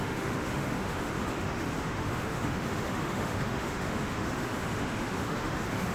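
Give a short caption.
A large waterfall's steady rush of falling water, an even noise that does not change.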